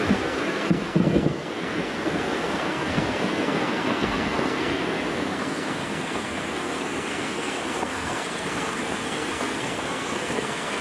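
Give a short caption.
Steady rushing of water from a weir on the river, slowly growing fainter.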